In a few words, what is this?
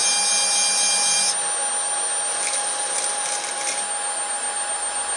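stepper motor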